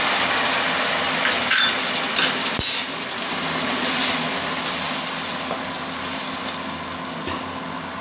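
Hot water poured into a kadai of oil-fried spice paste: a loud sizzling hiss as the water hits the hot oil, dying down over several seconds to a quieter simmer. A few short clinks and scrapes of stirring come about one to three seconds in.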